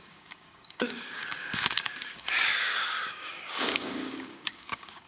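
Handling noise close to the microphone: rustling and scraping with scattered sharp clicks, as the camera or clothing is moved. It cuts off suddenly at the end.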